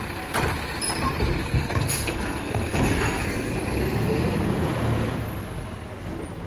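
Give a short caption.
Labrie Automizer automated side-loader garbage truck at work.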